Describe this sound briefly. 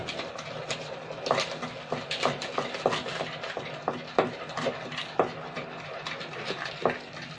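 Wooden spoon scraping and knocking against a bowl while flour is stirred into cake batter, giving irregular clicks and scrapes.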